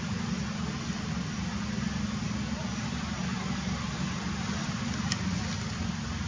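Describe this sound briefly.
Steady outdoor background noise: a low rumble with a hiss above it and a few faint clicks, unchanging throughout.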